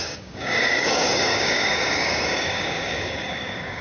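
Ujjayi breathing, the yogic "oceanic" breath: one breath ends, and after a short gap a long hissing breath through a narrowed throat starts about a second in and slowly fades away.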